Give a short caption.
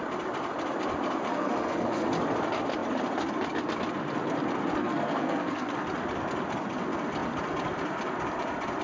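7¼-inch gauge live steam locomotive running steadily along the track, heard from just behind its cab: a fast, continuous chuffing mixed with wheel and rail noise, at an even level throughout.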